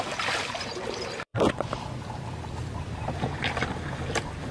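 Water splashing and trickling in a shallow rock pool, which cuts off abruptly about a second in. Then comes a single sharp knock, followed by a couple of faint clicks over quiet background.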